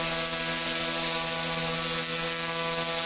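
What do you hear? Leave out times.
Eachine E120S micro RC helicopter's electric motor and rotors whining.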